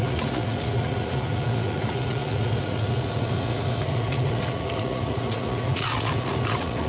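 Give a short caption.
Water pattering and dripping onto potted plants being watered, with many small scattered ticks and splashes over a steady low hum.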